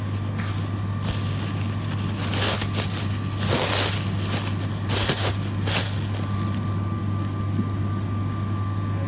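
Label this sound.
plastic bag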